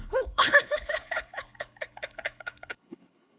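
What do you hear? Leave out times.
People laughing and giggling.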